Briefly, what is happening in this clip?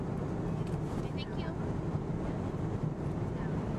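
Steady airliner cabin drone in flight.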